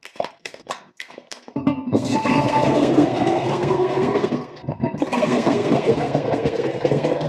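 Water pouring fast from two upturned plastic bottles into a tall glass, a heavy continuous gush that starts about one and a half seconds in and dips briefly about four and a half seconds in. Before the pour, a quick run of clicks and knocks comes from the bottles and glass being handled.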